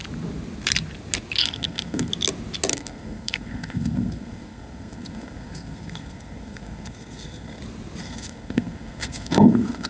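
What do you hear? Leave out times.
Small plastic toy containers being handled and opened by hand: scattered clicks, taps and scrapes of plastic lids and caps.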